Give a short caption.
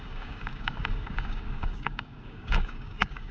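Downhill mountain bike ridden fast over a dirt and gravel trail: tyres rolling over loose stones and frequent irregular clattering knocks as the bike rattles over rough ground, under steady wind noise on the microphone.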